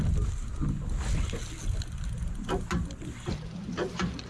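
Low rumble of wind and body movement on a chest-mounted action camera's microphone, loudest at the start, with two short sharp clicks about two and a half and three and a half seconds in.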